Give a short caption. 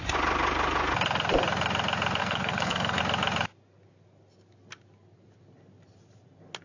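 Tractor engine sound.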